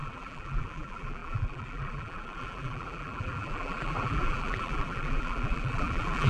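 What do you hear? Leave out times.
Whitewater rapids rushing around a kayak, with paddle strokes and water splashing over the camera close to the paddler.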